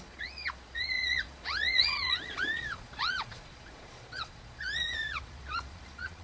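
Four-day-old Chihuahua puppies squeaking and crying: about a dozen short, high-pitched squeals that each rise and fall, in two clusters, the loudest about two seconds in.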